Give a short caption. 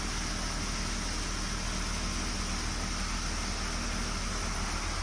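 Jangeer mini combine harvester running under load: a loud, steady drone of its engine and threshing machinery.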